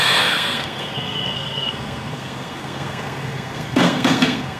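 Steady low hum of a hot-air rework station, with a short hiss of blowing air at the start, while a replacement IC is soldered onto an LED TV's T-con board. About four seconds in come three sharp clacks close together.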